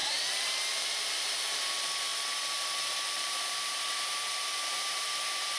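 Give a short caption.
Electric drill boring a hole through a metal plate.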